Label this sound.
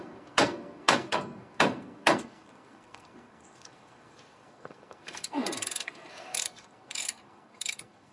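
ratchet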